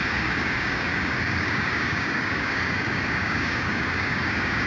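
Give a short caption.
Steady outdoor hiss of wind through the nest tree and across the microphone.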